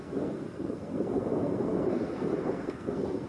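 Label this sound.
wind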